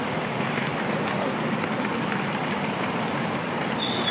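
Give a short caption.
Steady rain falling on grass and leaves, an even hiss with scattered sharp taps of drops.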